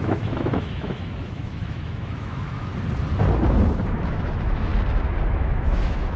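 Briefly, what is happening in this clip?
Deep, continuous rumbling of a volcanic eruption as the lava dome of the Soufrière Hills volcano collapses.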